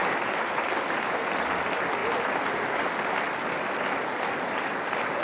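Audience applauding steadily, easing off slightly.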